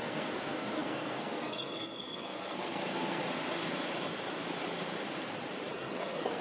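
Steady outdoor background rumble and hiss, with two brief thin, high-pitched whines: one about two seconds in and one near the end.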